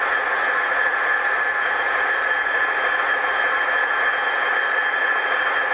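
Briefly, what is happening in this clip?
Sound-equipped N gauge Dapol Class 66 model locomotive playing its diesel engine sound from a DCC sound decoder through the model's small speaker as it hauls its train, a steady drone with a high whine.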